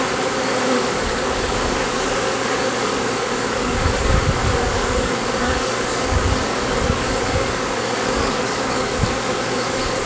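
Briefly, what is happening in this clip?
A honeybee swarm buzzing steadily as the bees fly about and move into a swarm trap box.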